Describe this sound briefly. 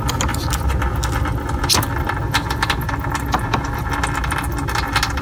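A few sharp clicks as the radiator cap is handled and twisted off.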